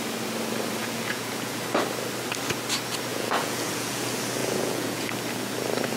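Maine Coon cat purring steadily, a soft continuous rumble close to the microphone. Two sharp clicks stand out, about two seconds in and again a second and a half later.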